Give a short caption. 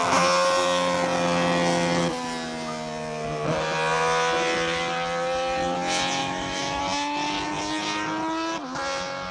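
Racing motorcycles accelerating on the circuit, engines revving up and dropping in pitch at several gear changes.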